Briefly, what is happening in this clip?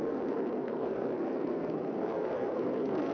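Wind noise from air rushing past a radio-controlled Ka8b glider model in flight, picked up by its onboard camera: a steady, loud rush with no engine note.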